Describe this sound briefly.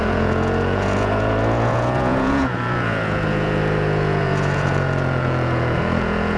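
Stock Ducati 1299 Panigale's Superquadro V-twin at full track pace, heard from a camera mounted on the bike. The engine note climbs hard through each gear and drops sharply on shifts and braking, again and again.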